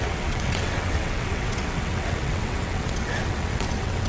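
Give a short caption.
Computer mouse clicking, faint and irregular, about a dozen clicks, over a low steady background hiss.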